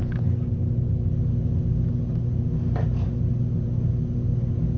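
Steady low electrical hum of room tone, with a few faint, brief rustles of foil card packs being handled, the clearest about three seconds in.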